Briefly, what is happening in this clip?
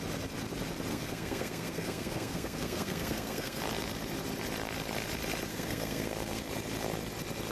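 Helicopter rotor and turbine running at a hover, a steady loud chop and whine with rushing downwash, heard from right beneath the aircraft on its rescue hoist.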